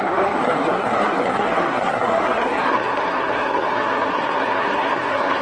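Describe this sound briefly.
Flyzone Switch RC plane in flight, heard from its onboard camera: the electric motor and propeller give a steady low hum that dips and rises slightly with the throttle, under a loud rush of air and propeller noise.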